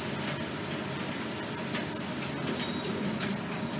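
Steady low running rumble inside an MBTA city bus on the move. Brief high squeaks come at the start and again about a second in.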